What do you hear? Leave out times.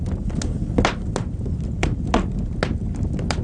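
Wood logs burning in a fireplace: a steady low rumble of flame under irregular sharp crackles and pops.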